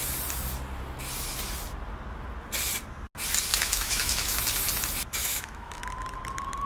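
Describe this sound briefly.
Aerosol spray paint cans hissing in long bursts with short breaks between them, as paint is sprayed onto a wall, over a steady low hum.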